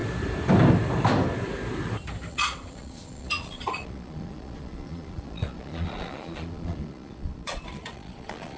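Dishes being handled in a restaurant kitchen: ceramic bowls and trays clinking and knocking as set meals are laid out, a few separate clinks over a steady low hum.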